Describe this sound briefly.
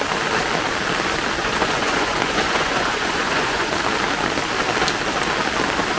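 Heavy rain falling steadily.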